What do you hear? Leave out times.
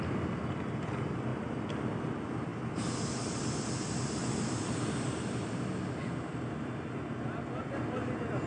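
Steady running noise of a stationary train beside a locomotive.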